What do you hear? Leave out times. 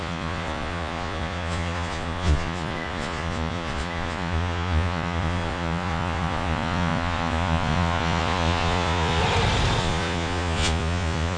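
Street traffic.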